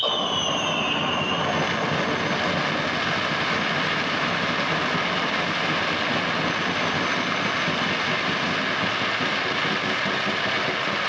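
Firework fountain (gerb) spraying sparks with a loud, steady rushing hiss. A firework whistle sliding down in pitch fades out in the first second and a half.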